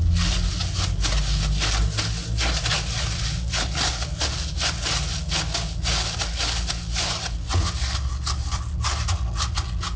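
Plastic-gloved hands kneading stiff dough in a glass bowl: rapid, irregular crinkling and crackling of the plastic with squishing dough, over a steady low hum. It dies down near the end.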